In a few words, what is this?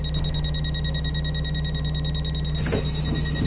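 train door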